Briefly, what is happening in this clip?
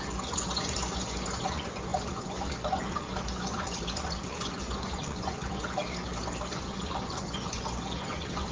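Aquarium disc air stone bubbling steadily, a continuous fizz of fine bubbles with scattered small pops, over a low steady hum.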